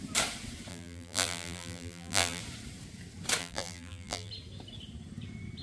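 A blade chopping into a bamboo clump: three sharp chops about a second apart, then a few lighter knocks.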